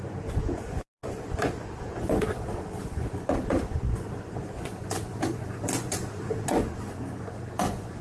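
Irregular light clicks and knocks of thin wooden model pieces being handled, slotted together and set against a wooden base, with two sharper knocks near the end, over a faint steady low hum.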